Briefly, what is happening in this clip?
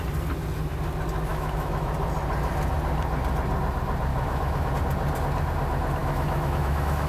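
A V8 truck engine heard from inside the cab while driving, pulling steadily. Its note rises and falls.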